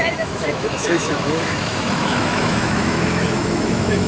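Street traffic noise with vehicle engines running and voices in the background; a thin high whine comes in about two seconds in.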